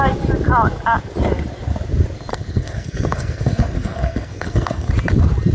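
A galloping horse's hooves on turf, heard as a scattered run of dull thuds in the middle, with voices in the background at the start.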